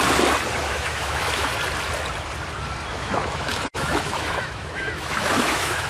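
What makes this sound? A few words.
waves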